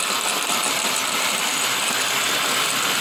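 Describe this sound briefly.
Oster countertop blender running at high speed, churning a thick strawberry and banana milkshake with a scoop of ice cream; a steady, even whirr.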